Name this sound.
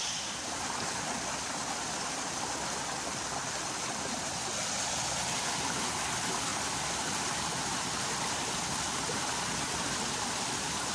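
waterfall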